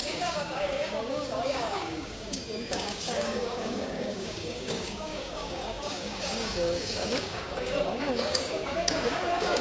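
People talking in the background, voices overlapping, with a few sharp clicks: one near the start and two near the end.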